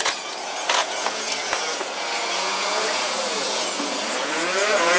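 Knocks and rustling of cardboard and plastic packaging as parts are lifted out of a box, with several sharp clicks in the first two seconds. Later a pitched hum glides upward and grows louder near the end.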